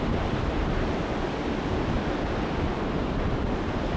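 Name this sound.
ocean waves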